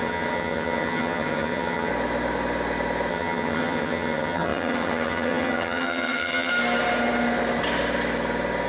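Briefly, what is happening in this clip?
Powered angle-bar bending machine running with a steady hum, with occasional sharp metal knocks as the steel bar is worked.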